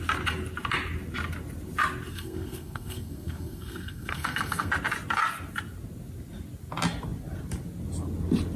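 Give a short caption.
Small clicks, taps and scrapes of a paintbrush working oil onto the inside of a hand-held 3D-printed plastic mould, with the mould being handled.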